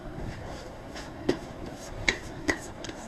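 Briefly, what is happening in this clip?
Stainless-steel mixing bowl clinking and knocking against the rim of a commercial planetary mixer's steel bowl, many irregular metallic clinks, some ringing briefly, over a steady low hum from the mixer.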